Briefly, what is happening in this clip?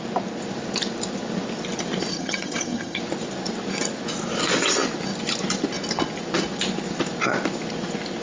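Eating boiled blue crab by hand over a glass bowl: a few sharp clinks of a metal utensil and crab shell against the glass.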